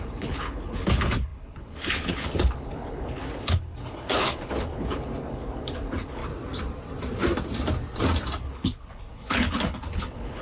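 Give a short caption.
Plastic storage boxes and stock being moved about and set down: a string of knocks, scrapes and rattles.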